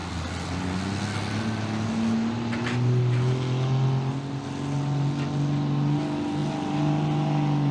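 2001 Dodge Ram 2500's turbocharged Cummins diesel held at full throttle, dragging a 40,000-pound weighted pulling sled through dirt. The engine note stays loud and high, wavering only slightly in pitch as the truck works under heavy load.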